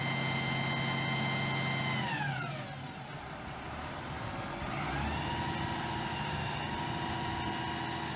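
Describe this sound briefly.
Ford 7.8-litre inline-six diesel engine of a 1990 Ford F800 truck running.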